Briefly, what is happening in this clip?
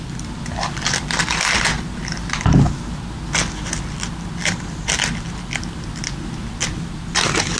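Dry, papery physalis husks and dried leaves faintly crinkling and rustling in irregular short bursts as they are handled and pressed into place.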